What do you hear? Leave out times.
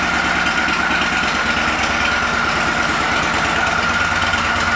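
The 2013 Victory Cross Country Tour's V-twin idles steadily, with an even low pulsing and a steady high whine over it.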